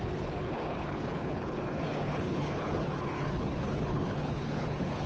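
Airbus A319 twin-jet airliner taking off, its engines at take-off thrust making a loud, steady noise with a low hum and a faint high whine through the middle.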